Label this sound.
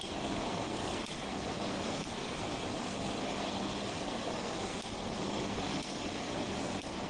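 metal knocking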